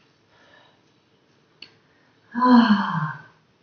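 A person sighing: one long out-breath about two and a half seconds in, its pitch falling as it trails off.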